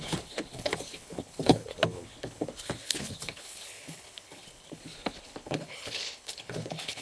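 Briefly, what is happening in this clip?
Irregular clicks, knocks and light rattles of hand tools and metal engine parts being handled as a small gas engine is worked loose inside an RC boat hull.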